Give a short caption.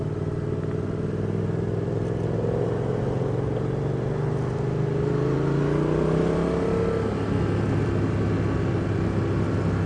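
Yamaha MT-07's parallel-twin engine running under the rider on a mountain road.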